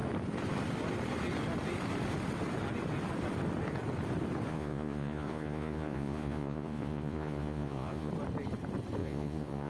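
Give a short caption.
Bajaj Pulsar 220 single-cylinder motorcycle running at road speed, with wind rushing over the handlebar-mounted phone's microphone.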